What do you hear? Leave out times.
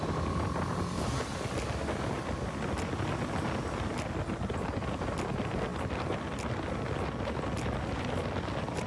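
Motorcycle engine running steadily under heavy wind noise on the microphone while riding.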